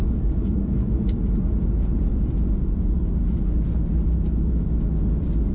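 Cabin noise of a Boeing 737-900ER rolling along the runway after touchdown: a steady low rumble from the engines and wheels, with a small click about a second in.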